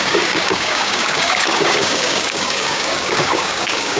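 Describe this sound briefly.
Wooden oars of a small rowboat pulling through pond water, splashing, with a few sharp knocks scattered through.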